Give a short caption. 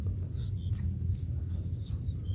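A person chewing and biting into a grilled egg close to the microphone, with small wet mouth clicks scattered through. A steady low rumble runs underneath.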